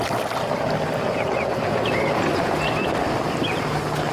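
Outdoor wind-and-water ambience at a pond's edge, with a brief splash about a quarter second in as a hooked fish thrashes at the surface beside the landing net. A few short high chirps come later.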